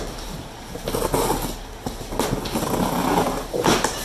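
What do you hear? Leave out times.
Scissors slitting the packing tape along a cardboard box's seam, with sharp snips and clicks. Between them the cardboard rustles and scrapes as the flap is pried up.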